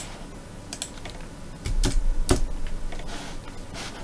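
Computer keyboard and mouse clicks: a few separate keystrokes and clicks as a dimension value is typed in and entered. A low thump comes about two seconds in.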